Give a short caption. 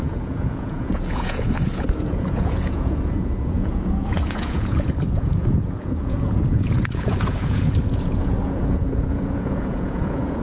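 Wind buffeting an action-camera microphone on a kayak, a steady low rumble, with water lapping at the hull. A few short bursts of hissing noise come and go over it.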